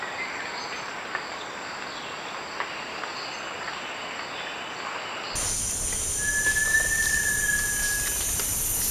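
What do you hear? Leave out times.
Tropical forest ambience with faint bird and insect calls.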